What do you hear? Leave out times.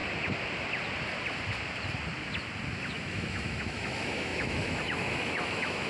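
Sea surf breaking and washing over a pebble beach, a steady rush of waves.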